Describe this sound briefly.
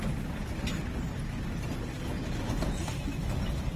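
Slow road traffic crossing a railway level crossing: heavy trucks, a pickup and motorcycles give a steady low engine rumble, with a few short sharp knocks.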